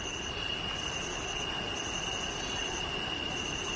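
Insects singing at night: one steady high trill, with a second, higher trill coming and going in bouts of about a second, over a faint hiss.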